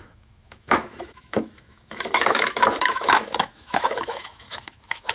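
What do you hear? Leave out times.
Hands handling a Craftsman 19.2-volt battery pack and a plastic battery adapter.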